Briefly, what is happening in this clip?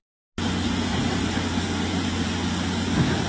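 Heavy construction machines' diesel engines running steadily with a low, even hum.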